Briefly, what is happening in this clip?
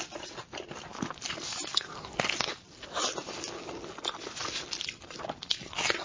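Close-miked eating: crunchy bites and chewing of a sesame-crusted bun topped with a crisp biscuit, in irregular crunches throughout.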